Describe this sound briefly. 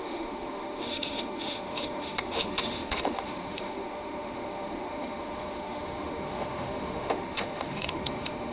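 Steady in-cabin noise of a car driving slowly on a wet street: engine and tyre hum, with a few scattered short clicks and taps.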